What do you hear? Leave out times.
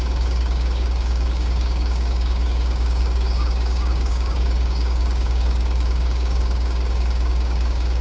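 Toyota microbus dual-mode vehicle standing on the rails with its engine idling, a steady low hum.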